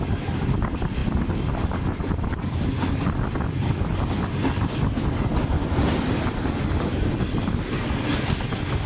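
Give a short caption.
ZCU-20 diesel locomotive running at speed, heard from beside the locomotive: a steady low engine drone with the wheels clattering over rail joints.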